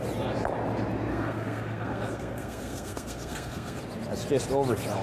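Curling brooms scrubbing rapidly on the ice as a stone is swept. About half a second in comes one sharp clack of granite curling stones colliding as the thrown stone makes a hit.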